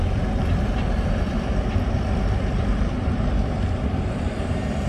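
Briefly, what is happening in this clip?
Heavy diesel dump trucks running with a steady low rumble that swells and eases.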